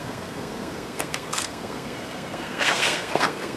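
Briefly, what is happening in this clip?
Paper pages of a large softcover book being turned by hand: a few faint ticks.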